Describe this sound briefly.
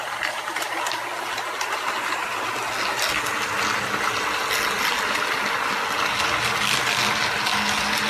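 HO-scale model train running on the track: the small electric motor whirring and the wheels of a short string of model boxcars and gondolas clicking and rattling on the rails.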